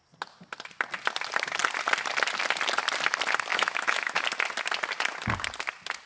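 Audience applauding. The clapping starts about half a second in, swells, and dies away near the end, with a dull thump shortly before it stops.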